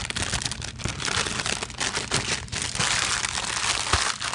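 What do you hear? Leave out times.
Thin clear plastic packaging bag crinkling and crackling steadily as hands open it, slide a foam squishy back inside and fold it closed.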